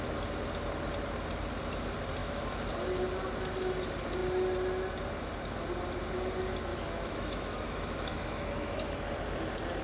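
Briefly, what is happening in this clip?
A stationary commuter train running at idle at the platform.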